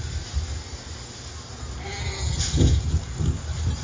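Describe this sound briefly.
Shetland sheep bleating faintly a few times, over a steady low rumble of wind on the microphone.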